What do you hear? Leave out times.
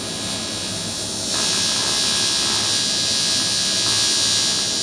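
TIG welding arc on a metal gate frame.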